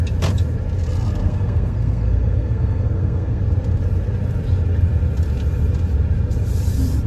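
Low, steady rumble of a car heard from inside the cabin as it rolls slowly across a parking lot, with a single click about half a second in.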